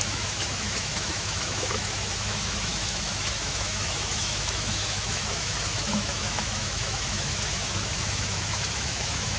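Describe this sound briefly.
Steady outdoor hiss of background noise.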